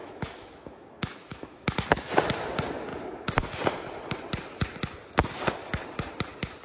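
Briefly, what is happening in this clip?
Consumer aerial fireworks firing: rapid pops, bangs and crackling.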